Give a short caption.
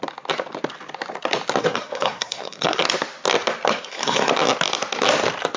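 Clear plastic blister tray of toy packaging crinkling and crackling as it is bent and pulled apart by hand: a dense, irregular run of sharp cracks and pops.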